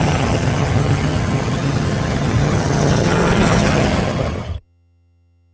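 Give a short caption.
Traffic noise from a moving car on a highway.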